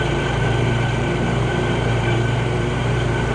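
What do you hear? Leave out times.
Scag Cheetah 52-inch zero-turn mower's engine running steadily while it mows grass, the drone holding an even level.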